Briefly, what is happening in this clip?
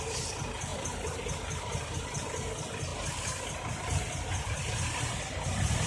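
Six-wheel Isuzu dump truck's diesel engine running at low revs as the loaded truck creeps forward, gradually growing louder.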